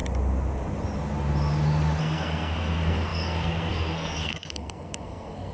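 A motor vehicle's engine running with a steady low hum that rises in pitch about one and a half seconds in. Birds chirp faintly, and there is a sharp click near the end.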